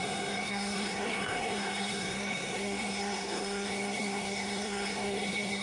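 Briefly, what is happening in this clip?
Bosch stand mixer's motor running steadily as its attachment stirs batter in the bowl, a constant hum.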